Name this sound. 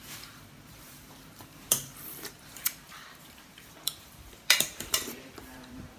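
spoon and bowl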